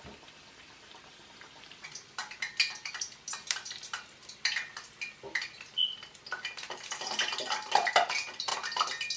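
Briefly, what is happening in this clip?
Gordita of corn masa frying in hot oil in a stainless saucepan.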